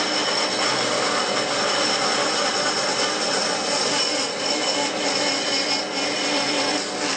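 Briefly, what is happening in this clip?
Band saw cutting a curve through a thick pine board: the saw runs steadily with a constant whine while the blade rasps through the wood.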